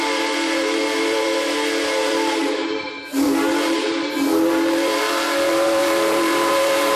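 Arcade & Attica No. 18 steam locomotive's whistle blowing loudly with several tones at once: a long blast, a short one, then another long blast. It sounds as the engine crosses Main Street, a pattern typical of a grade-crossing warning.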